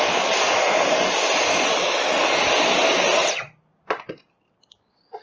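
Dyson V12 Detect Slim cordless stick vacuum running steadily on its lower eco setting with a brush tool, with a thin high whine over the rush of air. It cuts off suddenly a little past halfway, followed by a couple of light knocks.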